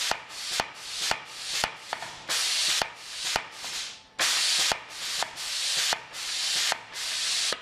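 Homemade pneumatic power hammer, an old hydraulic cylinder run on compressed air through solenoid valves, cycling its ram up and down. Each stroke gives a sharp clack followed by a hiss of air, about two a second at first, then longer, slower hisses.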